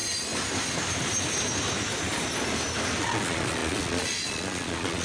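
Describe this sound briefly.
Freight train of steel open-top hopper cars rolling past: a steady rumble and clatter of wheels over the rails, with some high wheel squeal.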